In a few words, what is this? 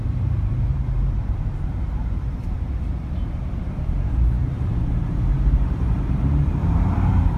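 car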